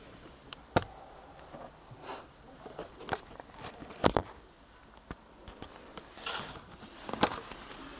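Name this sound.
knocks and scrapes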